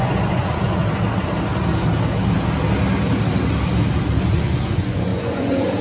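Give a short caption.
Lathe motor running steadily as it turns a steel truck wheel rim.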